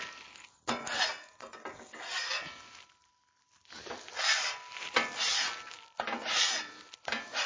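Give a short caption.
Metal scraper blade scraping a hot flat-top griddle in repeated strokes, with seltzer water sizzling and steaming on the hot plate as it lifts burnt-on grease.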